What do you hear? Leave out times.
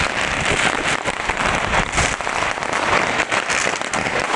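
Fireworks and firecrackers crackling and popping all at once in a dense, unbroken barrage, with a few louder bangs among them.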